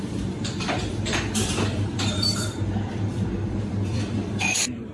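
Breakfast-room ambience: a steady low hum under scattered light clinks and clatter of crockery and cutlery, with one sharp clink near the end.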